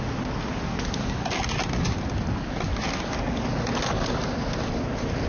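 Steady rumbling noise of wind on the microphone, with scattered sharp clicks and knocks as the camera is handled and swung about.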